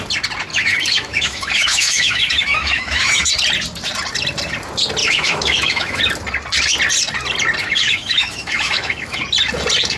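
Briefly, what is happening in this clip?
A flock of budgerigars chattering and squawking, many short high calls overlapping without a break.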